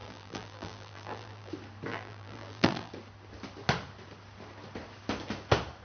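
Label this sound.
mitt strikes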